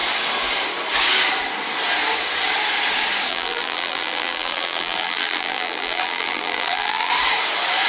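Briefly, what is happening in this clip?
Electric 1/10-scale rear-wheel-drive RC drift car driven on a concrete floor: the motor whines and the hard drift tyres hiss as they slide. The sound surges and eases over and over with the throttle.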